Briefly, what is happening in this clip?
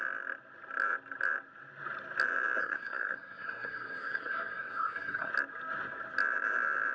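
Boat engine running steadily under way, mixed with wind and water noise against the hull, with a strong steady drone throughout.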